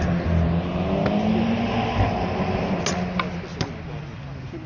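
A motor vehicle's engine drones past, rising and then falling in pitch. Over it come a few sharp clacks of swords striking round shields in armoured sparring, the loudest about two and a half seconds in.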